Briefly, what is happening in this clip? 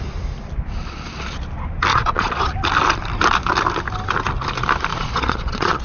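Hands rummaging in a plastic fishing tackle box and handling a small packet of tackle.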